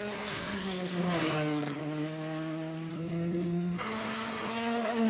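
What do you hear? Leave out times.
Rally cars driven hard through bends on a tarmac stage, one after another. The engines rev high and the pitch drops sharply at each gear change, with sharp breaks between the runs.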